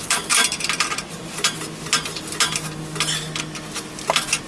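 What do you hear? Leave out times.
Irregular metallic clinks and scrapes from hands and a level working against a stainless exhaust vent pipe and its termination cap.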